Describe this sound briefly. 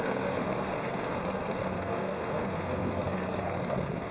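Old engine running steadily.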